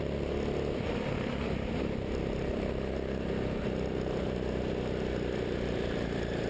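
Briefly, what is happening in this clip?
Go-kart engine running hard on track, its note rising and falling as the kart brakes and accelerates through the corners, with a dense rush of wind noise over the helmet-mounted camera.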